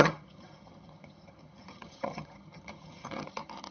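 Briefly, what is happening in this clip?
A small cardboard box and a knife handled on a wooden tabletop: several sharp knocks spread out, with stretches of scratchy scraping as the blade works at the box's tape seal.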